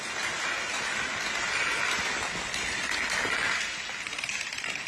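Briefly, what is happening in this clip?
Dominoes toppling in a chain reaction: a continuous fast clatter of many small clicks.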